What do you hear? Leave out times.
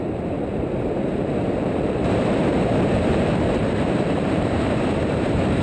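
Loud, steady wind rush from the airflow of a hang glider in flight buffeting a wing-mounted action camera's microphone.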